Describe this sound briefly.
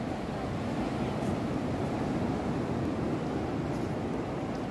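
Ocean surf washing steadily onto a flat sandy beach, mixed with wind rumbling on the microphone.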